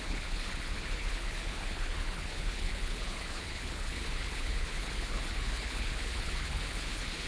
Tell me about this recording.
Rainy Day, At the hospital gate, Between incoming and outgoing person, Vehicle sound, Binaural recordings, Zoom H4n+ Soundman OKM II